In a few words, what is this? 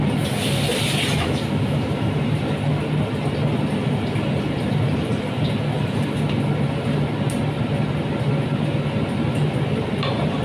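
boiling water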